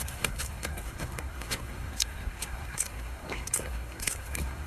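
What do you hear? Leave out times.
Close-miked eating sounds.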